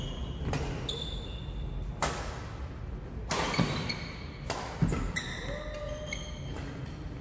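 Badminton rackets striking the shuttlecock in a fast doubles rally, sharp knocks about once a second, with sneakers squeaking on the wooden court in between.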